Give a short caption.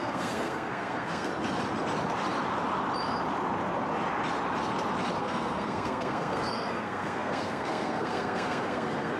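Freight cars rolling past on steel wheels: a steady loud rumble with the clickety-clack of trucks over rail joints.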